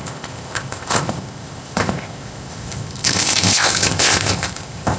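Foil wrapper of a 2024 Topps Series 2 baseball card pack being torn open and crumpled. There are a couple of sharp crackles, then a burst of crinkling about three seconds in that lasts over a second.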